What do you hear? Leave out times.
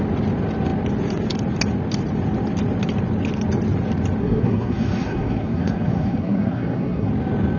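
Steady low outdoor rumble with a faint hum.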